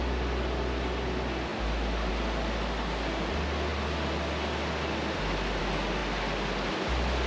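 River in full flow pouring over a rock-ledge waterfall into white water: a steady, loud rush of water.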